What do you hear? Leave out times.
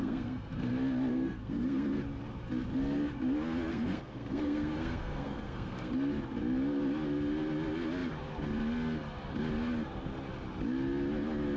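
Two-stroke dirt bike engine under way on a trail.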